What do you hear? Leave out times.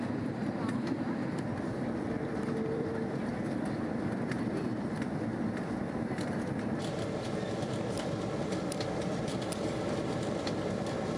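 Airliner cabin noise from a window seat.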